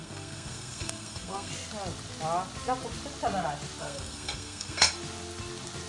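Chicken in tomato gravy sizzling and bubbling in an uncovered aluminium pot, with one sharp clink about four and a half seconds in.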